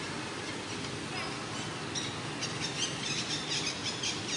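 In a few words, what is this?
bird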